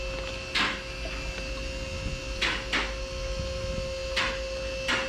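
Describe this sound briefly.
A steady hum.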